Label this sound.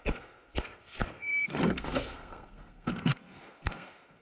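pistol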